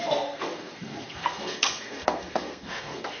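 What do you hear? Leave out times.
Men's voices calling out and laughing, with scattered sharp clicks of ping pong balls hitting the walls and floor.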